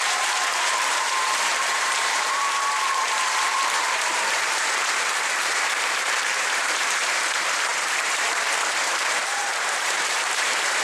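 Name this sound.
applause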